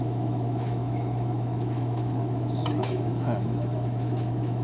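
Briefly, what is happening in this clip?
Busy kitchen clatter: scattered clinks of dishes and metal utensils over a steady low mechanical hum.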